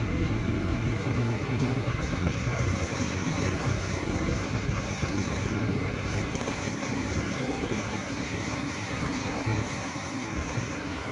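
Motorcycle riding at speed: a steady rush of wind and road noise over the microphone, with the bike's engine running low underneath. About halfway through the engine note drops away, leaving only wind and tyre noise.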